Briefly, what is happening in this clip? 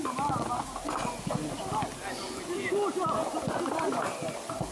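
Footballs being kicked and touched by several players on artificial turf, an irregular stream of short thuds, with people talking in the background.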